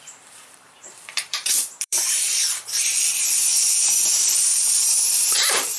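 A few light knocks, then a handheld air tool hisses steadily for about three and a half seconds on the centre bolt of an A/C compressor clutch, a bolt held fast with thread locker.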